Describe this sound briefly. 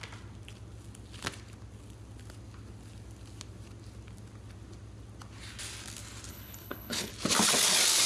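A few sharp plastic clicks.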